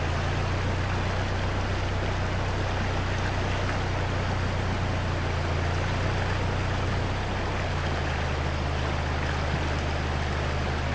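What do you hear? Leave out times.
Hoh River flowing.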